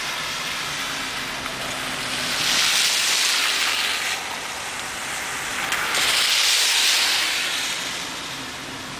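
A car driving slowly on a wet road: steady engine and road noise, with the hiss of tyres on wet pavement swelling twice, about two seconds in and again about six seconds in.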